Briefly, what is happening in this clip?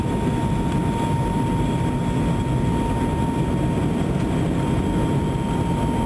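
Cabin noise inside a McDonnell Douglas MD-88 airliner descending on approach: a steady rush of airflow and engine noise from its rear-mounted Pratt & Whitney JT8D turbofans, with a steady whine and a fainter tone that slowly wavers in pitch.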